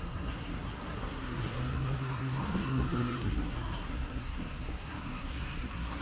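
A car driving past on the street, its engine and tyre noise swelling to a peak about halfway through and then easing off, over a steady traffic hum.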